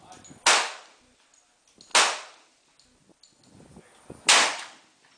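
Three shots from a Desert Eagle .50AE semi-automatic pistol, fired singly at an uneven pace, about a second and a half and then two seconds apart. Each is a sharp, very loud bang followed by a brief echo.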